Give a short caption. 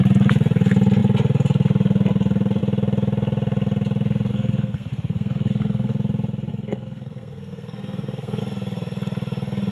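Small motorcycle engine towing a cart trailer with passengers, running steadily in a low drone.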